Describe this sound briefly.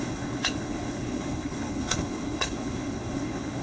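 Hand hammer striking hot steel on a chain-wrapped steel anvil as a cold chisel's tip is forged down toward a narrow point.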